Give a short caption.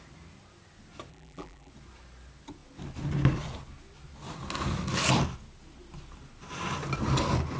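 Hands handling a miniature engine model.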